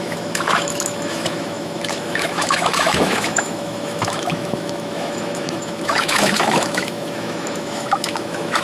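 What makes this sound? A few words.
water splashing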